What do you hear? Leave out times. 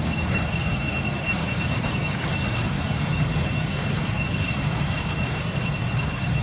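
Cicadas droning in a steady, high, even whine that never breaks, over a continuous low rumble.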